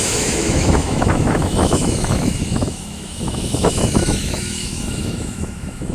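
Highway traffic noise, vehicles running past on a four-lane road, mixed with a gusty low rumble of wind on the microphone.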